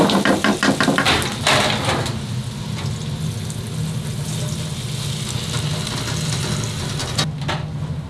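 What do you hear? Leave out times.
Pork intestines (gopchang) sizzling as they cook.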